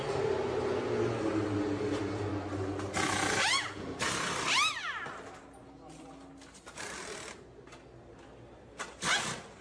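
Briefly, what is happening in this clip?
Racing motorcycle engines in a pit lane, running and passing.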